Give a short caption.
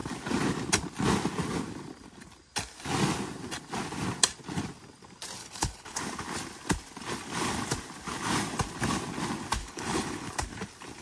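Digging tool working wet earth by hand at a spring.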